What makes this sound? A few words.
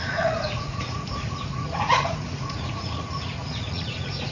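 animal call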